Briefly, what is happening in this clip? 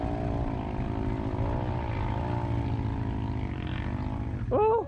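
A dirt bike engine revving hard up a steep sand hill climb, its pitch rising and falling continuously as the rider works the throttle in the loose sand. Underneath it is the low, steady idle of a nearby two-stroke dirt bike.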